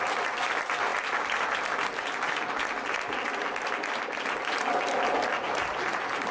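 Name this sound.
applause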